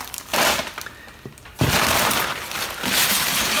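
Brown kraft packing paper crumpling and rustling as it is pulled out of a cardboard shipping box. There is a short burst about half a second in, then a longer, louder spell from about two seconds in.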